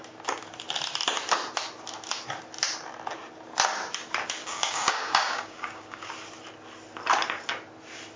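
Stiff clear plastic blister pack being pried and peeled off its cardboard backing card: irregular crackling and clicking of the plastic, with a few sharper snaps about three and a half to five seconds in.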